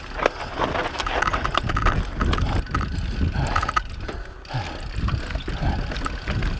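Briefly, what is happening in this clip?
Mountain bike ridden over a rough, rocky trail: continuous rumble of the tyres over rock, with frequent sharp knocks and rattles from the bike.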